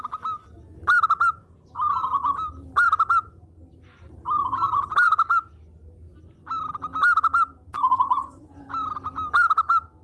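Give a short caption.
Local-type zebra dove (perkutut) singing.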